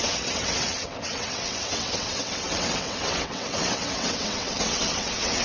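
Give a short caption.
Compressed-air gravity-feed paint spray gun spraying a jet ski hull.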